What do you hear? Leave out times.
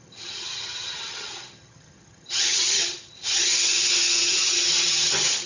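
Cordless drill driving a long screw through a wooden board into a lawn mower deck.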